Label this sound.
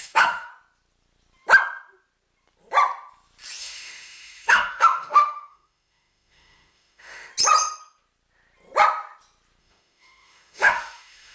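dog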